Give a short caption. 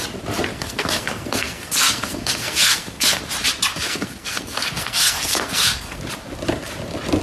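Irregular rustling and scuffing of a fabric shopping bag on a wheeled trolley as it is handled and pulled along, with footsteps.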